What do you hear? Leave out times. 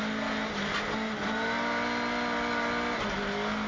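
Volvo 340's engine heard from inside the cabin while racing hard, its note climbing and dropping again and again as the driver accelerates and lifts, over steady road noise.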